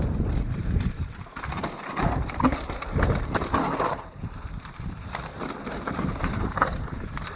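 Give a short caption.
Mountain bike ridden fast down a trail: tyres running over the ground and the bike clattering with short knocks over bumps.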